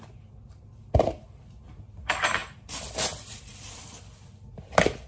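Kitchen handling sounds while preparing cake ingredients: a few sharp knocks of things set down or tapped on the counter, with a stretch of rustling in the middle.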